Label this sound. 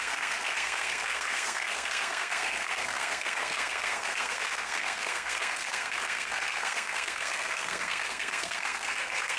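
audience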